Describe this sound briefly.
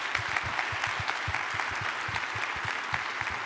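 Audience applauding.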